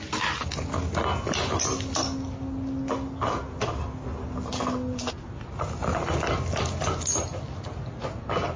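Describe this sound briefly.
Glass jars and bottles knocking together, clinking and shattering in repeated bursts.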